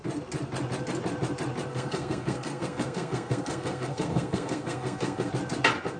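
CNY portable embroidery machine stitching, its motor and needle running with a fast, even rhythm of stitches, and one louder clack near the end. The machine has just been cleaned of caught thread.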